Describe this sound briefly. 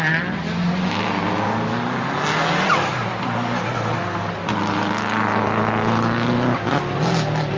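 Subaru Impreza GC8 Group A rally car's turbocharged flat-four engine at racing revs, its note climbing and dropping through repeated gear changes.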